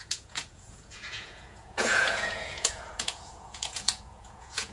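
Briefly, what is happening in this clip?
Trading cards being handled and slid into the clear plastic pockets of a binder album.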